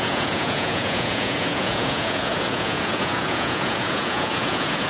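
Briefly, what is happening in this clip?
Hot-spring water cascading down white, mineral-crusted terrace walls and pouring from a wall spout: a steady, even rush of falling water.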